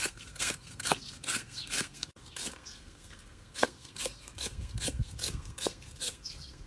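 Steel cleaver slicing lemongrass on a wooden chopping block: a steady run of crisp chops, about two a second, with a momentary break about two and a half seconds in.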